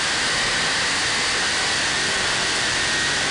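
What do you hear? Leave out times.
Big-block Chevrolet V8 of a dirt modified race car at racing speed, heard from a camera mounted on the car.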